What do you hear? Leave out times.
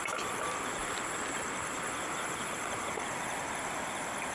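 Night insects, crickets, chirring steadily in a high, evenly pulsing drone.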